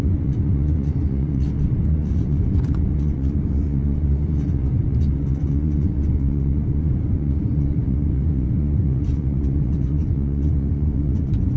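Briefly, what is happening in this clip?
Cabin noise of an Airbus A340-600 on final approach, heard from a window seat over the wing: the steady loud rumble of its four Rolls-Royce Trent 500 engines and the airflow, with a steady hum running underneath.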